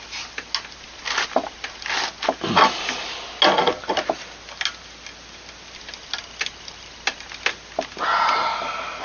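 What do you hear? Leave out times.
Scattered metal clicks and knocks of a wrench and gear puller being worked on a Tecumseh HS40 engine's stuck crankshaft pulley, which does not budge.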